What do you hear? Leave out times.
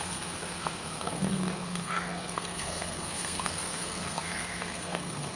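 Batter-coated cauliflower pieces deep-frying in hot oil: a steady sizzle with faint crackles as more pieces are dropped in.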